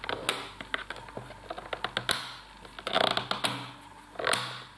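Plastic clicks and rubbing from a Polaris PIR 2481K steam iron being handled at its steam-control dial: several sharp clicks with short scraping sounds between them.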